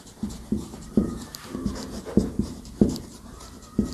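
Writing by hand: a string of short, irregular pen or marker strokes tapping and scraping against the writing surface, about two a second.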